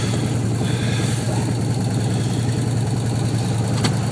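Can-Am Commander 1000 side-by-side's Rotax V-twin engine running steadily at low revs, an even low hum with no change in pitch. A single faint click near the end.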